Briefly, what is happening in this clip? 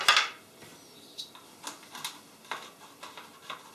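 Handling of a plastic olive-oil bottle and its cap on a kitchen counter.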